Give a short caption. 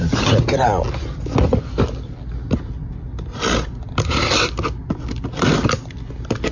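Cardboard and plastic blister packs being handled: irregular scrapes, rustles and clicks.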